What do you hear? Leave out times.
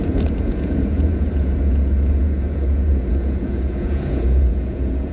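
Steady low rumble of a car driving on a paved road: engine and tyre noise.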